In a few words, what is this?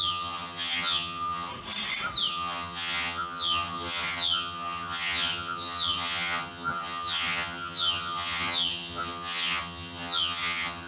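hand saw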